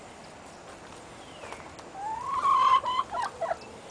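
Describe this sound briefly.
Domestic chickens clucking on and off.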